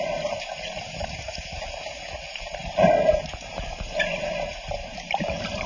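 Muffled underwater water noise as heard by a camera in a housing: sloshing and gurgling with scattered small knocks, and a louder surge about two and a half seconds in.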